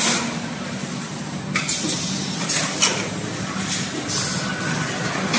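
Automatic paper tube production line running: a steady machine hum from its motors, with irregular clicks and clatters from the moving mechanisms and tubes.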